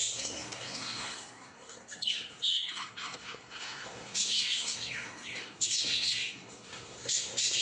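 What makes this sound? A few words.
budgerigar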